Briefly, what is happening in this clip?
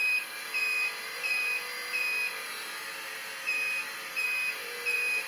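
Reversing-alarm beeps from a radio-controlled construction model's sound unit.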